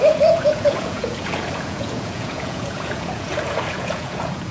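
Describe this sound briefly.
Swimming pool water lapping and splashing as people get in and move through it.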